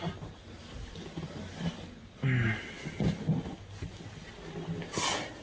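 Mostly near silence with faint handling noises. About two and a half seconds in, a man gives a short grunt as he bends and lifts, and near the end there is a brief breath.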